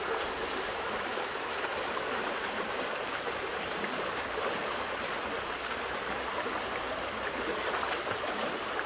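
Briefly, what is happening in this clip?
River water rushing steadily over a small riffle.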